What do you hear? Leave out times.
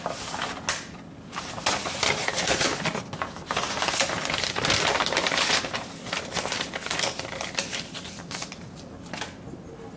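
Paper warranty leaflet rustling and crinkling as it is handled, in two long stretches of irregular bursts with a short pause between them.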